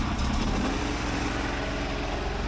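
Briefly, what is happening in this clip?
Engine of a high-pressure sewer jetter running steadily and driving its pump, just after being started.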